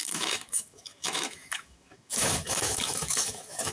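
Crunching of a Doritos Flamin' Hot Tangy Cheese tortilla chip being bitten and chewed, in irregular crackly bursts that grow denser in the second half.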